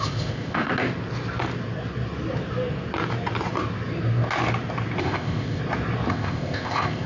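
Scattered soft taps and clicks of a makeup sponge dabbing white powder through a plastic stencil on skin, over a faint steady low hum.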